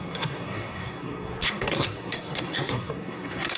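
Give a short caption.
Metal parts clinking and knocking as a steel transmission-mount bracket, bolts and washers are handled on a metal workbench.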